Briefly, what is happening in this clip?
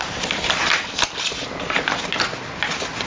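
Paper and card rustling and crackling as the pages of a handmade paper journal are turned and handled, with many irregular small crisp ticks and flicks.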